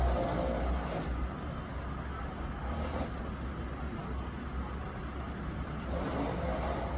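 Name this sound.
fire truck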